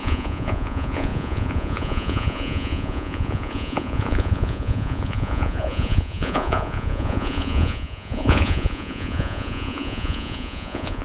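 Mountain bike riding fast down a dry dirt trail: wind buffeting the camera's microphone over the rumble of the tyres, with sharp clatters from the bike over bumps about six and a half and eight and a half seconds in.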